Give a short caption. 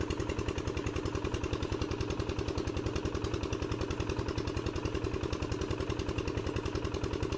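8 HP single-cylinder diesel engine driving a tubewell water pump, running steadily with a rapid, even chugging beat. Water gushes from the pump's outlet pipe onto the ground.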